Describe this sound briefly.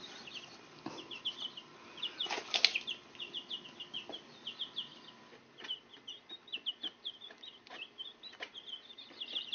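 A brood of young chicks peeping, many short high cheeps overlapping in quick succession, with scattered small clicks.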